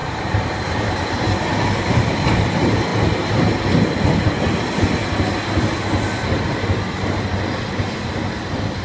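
Fukui Railway 800-series tram pulling away along street-running track: motor and wheel-on-rail rumble grows louder as it passes close, then eases as it moves off down the street.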